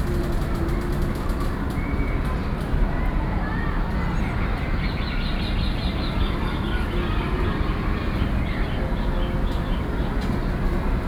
Xindian, New Taipei City - School broadcasting
In the Park, Distant sound of school, Zoom H4n+ Soundman OKM II